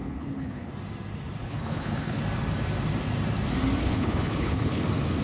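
Vehicle engine running, a low rumble that grows louder from about two seconds in, with a faint high whine slowly rising in pitch.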